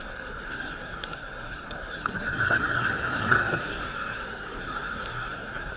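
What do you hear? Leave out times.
Underwater sound picked up through a camera housing: a scuba diver's regulator breathing.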